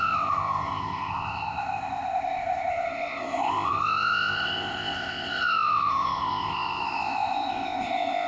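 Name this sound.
fire truck siren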